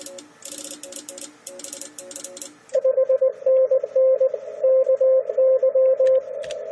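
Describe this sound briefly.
Morse code on a 10-metre amateur radio transceiver.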